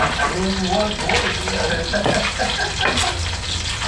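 Food frying in hot oil in a metal wok, sizzling steadily, while a metal spatula stirs it, clinking and scraping against the pan a few times, most sharply near three seconds in.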